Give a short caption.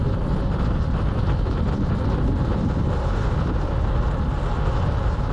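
Steady wind rushing and buffeting over the microphone of a camera on a moving bicycle, loudest in the low range, without a break.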